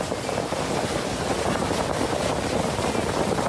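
Motorboat running fast across open water: a steady rush of wind buffeting the phone's microphone over the noise of the hull and spray.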